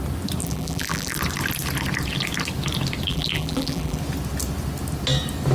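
Crinkling and rustling of a paper tea bag and its packet being handled, in irregular bursts over a few seconds, followed by two short taps near the end.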